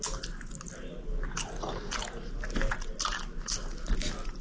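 A person chewing and biting food close to the microphone, with irregular mouth clicks and smacks, a few each second.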